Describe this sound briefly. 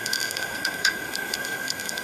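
Small clicks and crinkles of carbon paper being pressed into a wooden bowl and taped down with strips pulled from a desk tape dispenser, with a few sharper snaps standing out.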